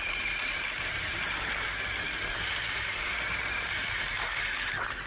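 WPL C-14 1/16-scale RC truck's small electric motor and gears whining steadily under throttle as it drives over gravel. The whine winds down and stops about four and a half seconds in.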